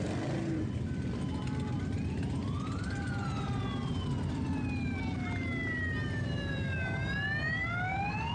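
A siren wails slowly: it rises for about a second, falls over about four seconds, then rises again near the end. Underneath is the steady rumble of Harley-Davidson motorcycles riding past.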